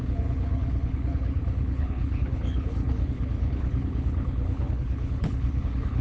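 Motorcycle engine idling steadily, a low even rumble with no revving.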